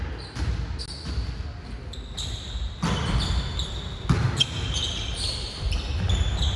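Volleyball rally in an echoing sports hall: the ball struck several times with sharp hits, shoes squeaking on the wooden gym floor, and players calling out.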